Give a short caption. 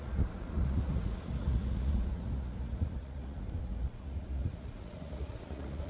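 Road noise of a moving car, with wind buffeting the microphone.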